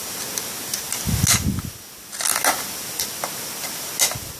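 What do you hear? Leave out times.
Metal tweezers prying and picking at the adhesive between a Samsung Galaxy S3's display and its frame. About ten sharp clicks and snaps spread irregularly.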